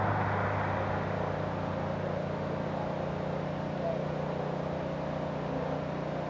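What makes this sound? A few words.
vehicle engine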